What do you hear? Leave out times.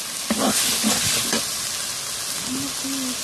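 Spice masala with coconut paste sizzling in a hot iron kadai, with a metal spatula scraping and knocking against the pan as it is stirred through.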